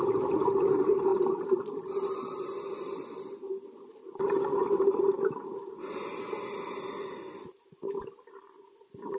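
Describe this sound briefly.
Scuba diver breathing through a regulator underwater.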